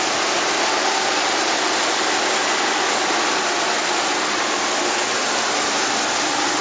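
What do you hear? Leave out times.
Aerosol spray paint can hissing in one long, unbroken spray.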